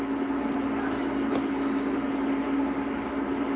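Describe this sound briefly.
Steady hum with a soft hiss beneath it, as from a running kitchen appliance or fan.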